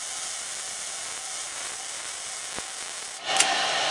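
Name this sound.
welder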